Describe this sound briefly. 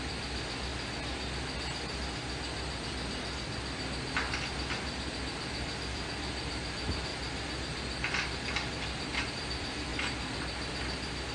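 A steady mechanical drone with a low hum, and over it a few light metallic clinks and knocks of steel suspension parts and tools being handled.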